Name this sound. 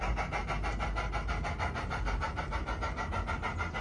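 model locomotive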